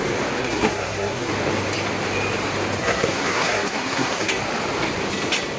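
Steady running noise of an automated robotic packaging line, a robot arm and conveyors at work, with a low hum and a few sharp clicks.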